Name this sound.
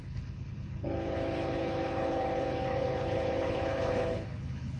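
freight train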